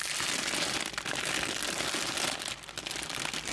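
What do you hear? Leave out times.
Metallic foil wrapper of a large chocolate egg being crinkled and peeled off by hand, a dense crackling rustle.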